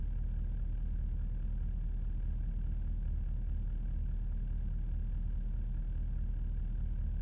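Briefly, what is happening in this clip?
Vehicle engine idling, a steady low drone that does not change in pitch or level.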